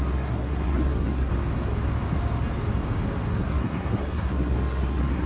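Steady low rumbling outdoor noise with no distinct events, and a few faint brief tones now and then.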